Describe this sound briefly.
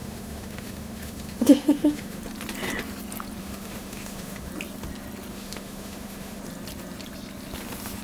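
Bullmastiff puppies squeaking.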